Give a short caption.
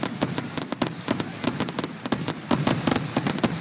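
Fireworks going off in a dense barrage: rapid, overlapping bangs and crackling with hardly a gap, over a low rumble.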